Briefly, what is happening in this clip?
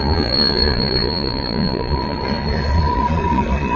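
Freight train rolling by with a low rumble and a steady high-pitched wheel squeal.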